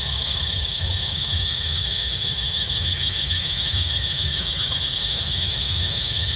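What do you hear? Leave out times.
Steady, high-pitched chorus of insects, with a low rumble underneath.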